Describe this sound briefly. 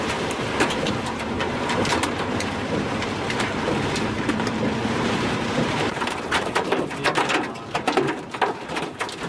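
Heavy rain and hail beating on the car's windshield and body, heard from inside the car.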